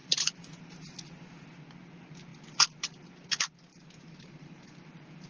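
Five short, scratchy rustles and taps in about three and a half seconds, from handling a sheet of rubber leaf stamps and its plastic packaging, over a faint low hum.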